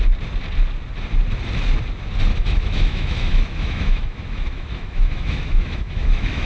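Wind buffeting the microphone in uneven gusts, with footsteps crunching on a gravel path under it.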